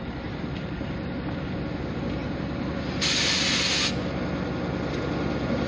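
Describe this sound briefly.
Lxd2 narrow-gauge diesel locomotive running slowly, its engine growing louder as it approaches.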